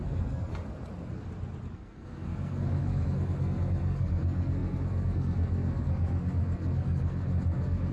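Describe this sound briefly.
A ten-year-old Lasko 3733 box fan running: a steady motor hum under the rush of air from the blade.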